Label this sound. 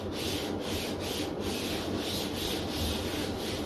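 rubbing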